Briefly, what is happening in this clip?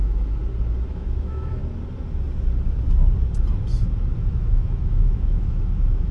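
Steady low rumble of a car on the move, heard from inside the cabin.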